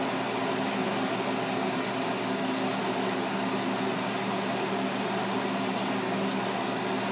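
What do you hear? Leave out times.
Steady hiss of a lampworking bench torch's flame as glass is melted in it.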